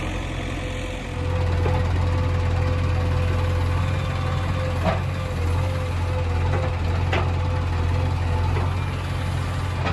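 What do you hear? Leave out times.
JCB 3DX backhoe loader's diesel engine running while the backhoe digs and dumps soil, with a steady whine and a few sharp knocks.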